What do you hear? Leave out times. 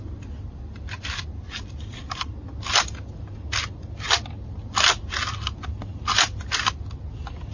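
Sharp metallic clicks and clacks from a shotgun that will not fire as its action is worked and checked.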